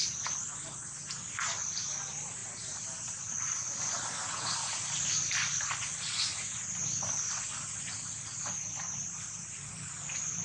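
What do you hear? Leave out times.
A steady, high-pitched outdoor insect chorus that slowly swells and fades, with a few faint short clicks and rustles scattered through it.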